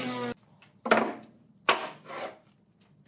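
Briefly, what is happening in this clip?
Jointer running with a steady hum, its cutter head planing the edge of a round log slice, with a few brief hissing cuts.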